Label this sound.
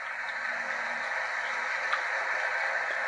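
applause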